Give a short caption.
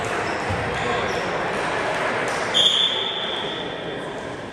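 Players' voices and calls echoing in a large gymnasium, with repeated knocks of a volleyball bouncing and being hit on the hardwood court.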